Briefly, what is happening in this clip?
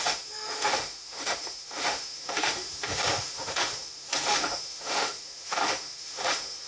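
Metal nut being turned down the basket shaft of a GE 15 kg washing machine with a hand tool.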